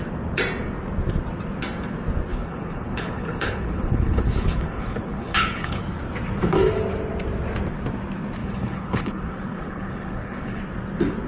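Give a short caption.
Scattered metallic clicks and clinks as a bicycle rear wheel, its cassette and hand tools are handled.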